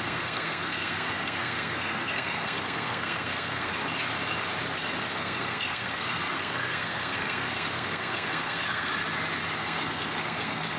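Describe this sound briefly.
Wire drawing machine line running: a steady, unbroken machine noise with a low hum underneath.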